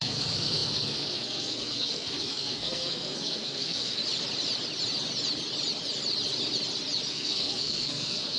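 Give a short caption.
A large flock of young Australorp and Rhode Island Red chicks peeping, a dense, continuous, high-pitched chorus of overlapping chirps.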